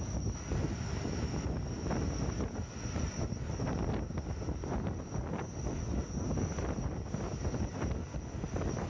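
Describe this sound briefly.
Ashok Leyland bus's diesel engine running under way with heavy road rumble.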